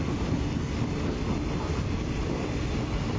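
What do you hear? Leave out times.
Freight train of loaded container flatcars passing at speed: a steady, dense rolling noise of steel wheels on the rails.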